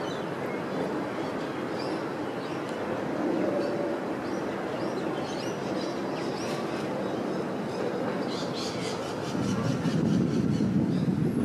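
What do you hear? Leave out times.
Riverside city ambience: a steady low hum of distant traffic with birds chirping.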